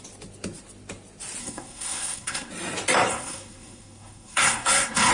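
Kitchen containers and utensils being moved and set down on a granite countertop: faint handling sounds, one sharp knock about three seconds in, then a quick run of clattering knocks near the end.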